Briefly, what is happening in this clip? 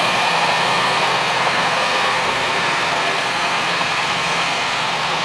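Diesel locomotive hauling a long train of flat wagons as it approaches and passes.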